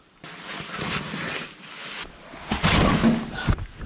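A match struck to light kindling in a small metal wood stove, followed by about two seconds of steady hiss. A louder clatter comes about three seconds in, and a sharp knock near the end.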